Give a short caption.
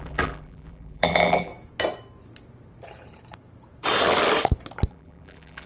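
Kitchen clatter of dishes and utensils being handled.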